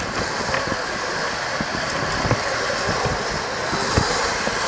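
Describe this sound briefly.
Electric dirt bike ridden over a bumpy dirt track, heard from the rider's camera.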